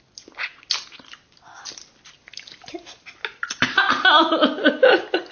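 Small wet mouth clicks and smacks as sour liquid candy is sucked and squeezed from a tube, then loud laughter breaking out about three and a half seconds in.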